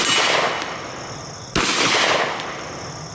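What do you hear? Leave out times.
Ruger American Pistol in 9mm fired in slow single shots.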